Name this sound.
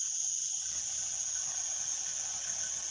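hiss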